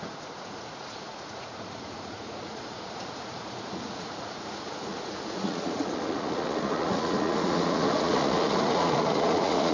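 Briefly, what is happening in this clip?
A train running past.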